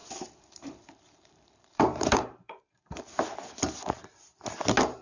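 Handling noise of a camera being picked up and moved: a hand knocks and rubs against the microphone. There are faint clicks at first, a sudden loud knock about two seconds in, and after a short gap more scraping and knocks.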